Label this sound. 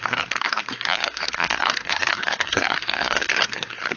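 rain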